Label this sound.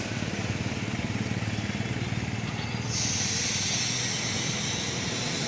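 traffic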